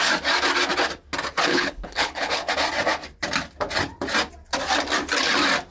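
Hand tool scraping along the concrete floor of a grasscutter block cage in irregular strokes with brief pauses, working out droppings and grass bedding.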